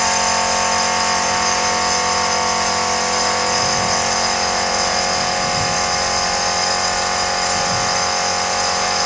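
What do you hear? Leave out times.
A workshop machine's motor running steadily: a constant whine made of several steady tones, which starts abruptly.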